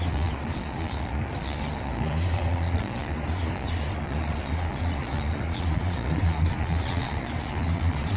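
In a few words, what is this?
bird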